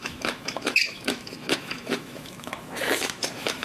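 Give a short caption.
Close-miked chewing and crunching of food, an irregular run of crisp crunches and small clicks with several louder spells.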